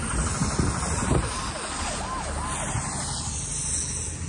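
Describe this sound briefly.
Road noise inside a moving car in city traffic: a steady rumble and hiss.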